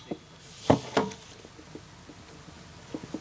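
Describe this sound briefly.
Handling noise from a handheld microphone being set down on a table.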